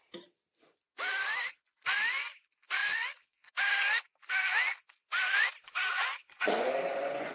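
Handheld immersion blender run in short pulses in a pot of cooked greens: about eight bursts roughly a second apart, each a whine that rises as the motor spins up. The last run, near the end, is longer and lower-pitched.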